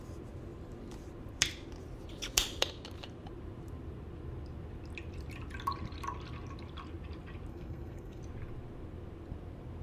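Plastic bottle's screw cap twisted open, with a few sharp clicks as the seal breaks, then a clear drink poured into a glass tumbler for about two seconds.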